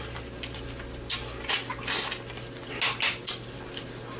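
Close-miked chewing and lip smacking of a mouthful of food: a string of short, irregular smacks and clicks.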